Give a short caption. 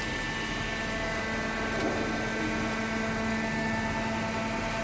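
Hydraulic waste-paper baler's motor and pump running with a steady hum.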